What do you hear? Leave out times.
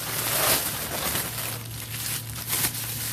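White tissue paper rustling and crinkling as hands pull it aside in a cardboard box, with irregular small crackles.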